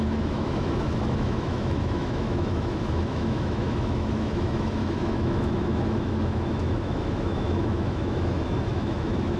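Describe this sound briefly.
Steady car road noise heard from inside the cabin while driving on a highway: engine and tyre noise with a low hum.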